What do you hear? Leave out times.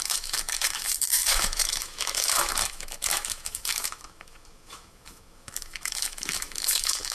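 Foil wrapper of a Panini Prizm basketball retail pack rustling as it is handled and opened, with trading cards shuffled by hand, in irregular bursts.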